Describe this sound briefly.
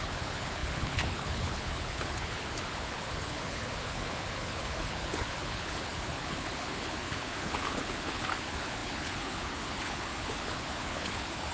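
Steady, even rushing noise with a few faint, scattered footsteps of a hiker walking a dirt forest trail.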